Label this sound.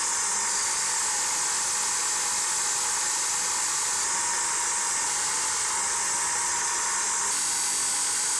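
bench grinder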